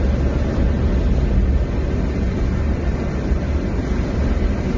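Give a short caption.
Steady low rumble of tyre and engine noise heard inside a moving car's cabin.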